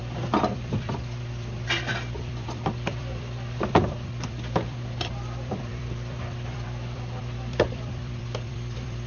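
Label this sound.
kitchen utensils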